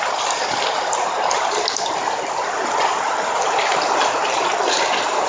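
The Rio Grande flowing, a steady even rush of water, with a couple of faint high ticks about one and a half seconds in.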